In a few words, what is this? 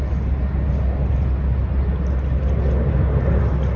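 water splash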